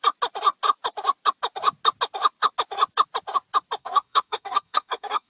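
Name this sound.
partridge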